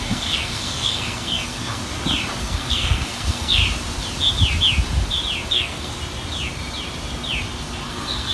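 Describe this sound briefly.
Purple martins giving alarm calls while mobbing a Cooper's hawk.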